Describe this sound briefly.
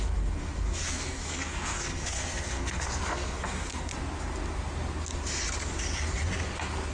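Comic book pages being handled and turned by hand: paper rustling and swishing in a series of short bursts with a few crisp clicks, over a steady low hum.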